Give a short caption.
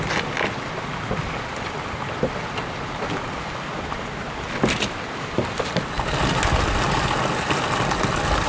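Steady rushing noise of water draining out of a pond through its outlet channel, mixed with wind on the microphone. A few light clicks and knocks.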